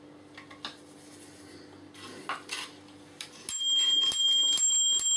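Bell of an analogue microwave oven's mechanical clockwork timer, struck rapidly over and over from about four seconds in, so the dings ring on into each other, after a few light handling knocks.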